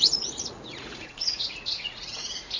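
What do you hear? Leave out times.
Streaky-headed canary and other small birds bathing in a bird bath.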